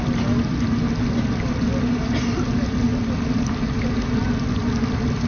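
Fish deep-frying in a large wok of hot oil, sizzling and bubbling steadily, over a steady low hum and rumble.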